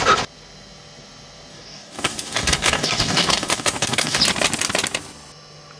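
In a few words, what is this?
clicking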